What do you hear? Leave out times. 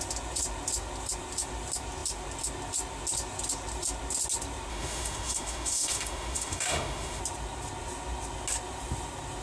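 Precision screwdriver turning small screws in a mini quadcopter's carbon-fibre frame.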